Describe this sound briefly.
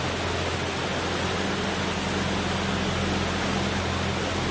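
Plaza water fountain splashing: a steady, continuous rush of falling water, with a low hum that comes and goes underneath.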